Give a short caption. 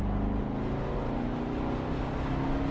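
Chevrolet Corvette C7 Grand Sport's 6.2-litre V8, heard from inside the cabin at track pace.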